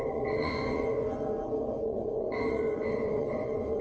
Workshop Criação de paisagens sonoras para documentário